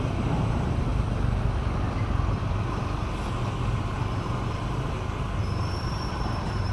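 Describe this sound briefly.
Steady traffic noise heard from a moving motorcycle: engine and road rumble of the rider's bike, scooters and a truck in slow city traffic.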